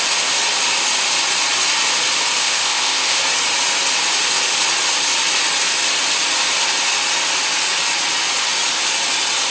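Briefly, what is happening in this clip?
Band sawmill blade running and cutting lengthwise through a large teak log, a steady hissing saw noise.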